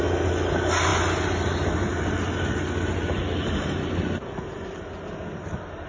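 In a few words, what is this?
train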